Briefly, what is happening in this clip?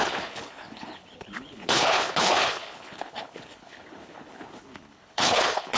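Semi-automatic pistol fired in rapid pairs.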